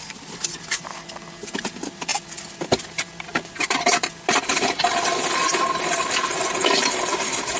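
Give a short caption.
Kitchen clatter: utensils, pots and dishes knocking and clinking in irregular short clicks.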